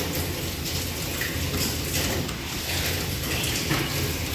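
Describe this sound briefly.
Steady rushing kitchen noise, like running water.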